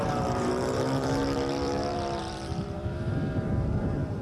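RC 3D aerobatic model plane's motor and propeller buzzing, dropping in pitch at the start, then holding a steady note with a thin high whine before fading away about three seconds in. Wind buffets the microphone near the end.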